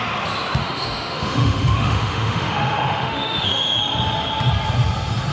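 Volleyball being played: repeated dull thuds of the ball being hit and bouncing, with several short high-pitched squeaks.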